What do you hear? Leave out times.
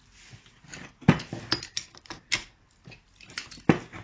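Irregular metal clinks and knocks from a greasy inner CV joint being worked apart by hand with a screwdriver, its ball bearings and housing knocking against each other and the tool.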